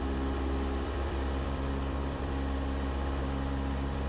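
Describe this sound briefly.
Cessna 172's four-cylinder piston engine and propeller running steadily.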